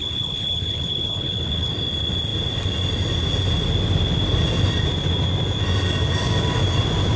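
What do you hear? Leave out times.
Intermodal freight train rolling past, its steel wheels squealing in a steady high-pitched tone over the rumble of the cars.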